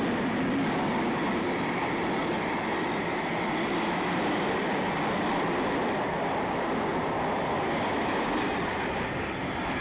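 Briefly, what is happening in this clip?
Freight wagons rolling past at close range.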